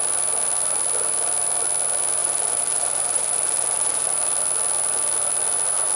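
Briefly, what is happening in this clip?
НГФ-110Ш4 benchtop milling machine running steadily at low spindle speed in its lowest gear, its motor driven by a frequency inverter at about 12 Hz, with a steady high-pitched whine over the running noise.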